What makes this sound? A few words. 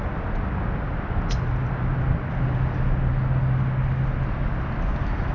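outdoor ambience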